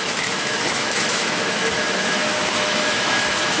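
Steady whoosh of ceiling-mounted refrigeration evaporator fans in a chilled room, with faint steady hums under it. A man's short 'ooh' at the start.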